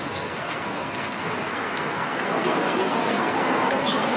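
Steady roadside traffic noise, with a few faint clicks and taps. A rapid series of short, high chirps trails off in the first half second.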